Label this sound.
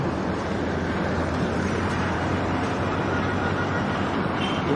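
ambient noise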